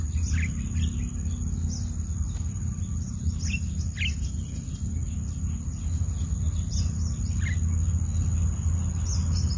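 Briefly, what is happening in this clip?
Scattered short, sharp bird chirps, over a steady high-pitched insect drone and a constant low rumble that is the loudest part.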